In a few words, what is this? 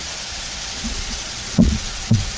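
thump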